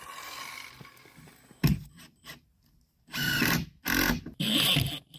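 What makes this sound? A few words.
power tools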